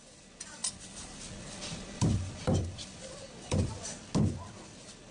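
Heavy cleaver chopping through a tuna into a wooden chopping block: four loud, deep chops in two pairs, each with a short ring-out, after a light tap about a second in.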